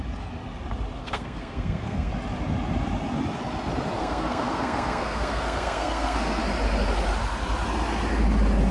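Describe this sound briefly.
Cars passing on the road.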